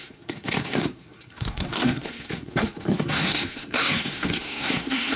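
Packing tape being ripped off a cardboard shipping case and the cardboard flaps pulled open, in irregular bursts of tearing and scraping.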